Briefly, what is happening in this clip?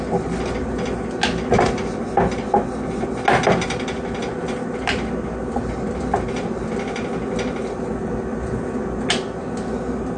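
Wooden rolling pin rolling out puri dough on a board, with scattered light knocks and clacks as the pin is rolled, set down and picked up, over a faint steady hum.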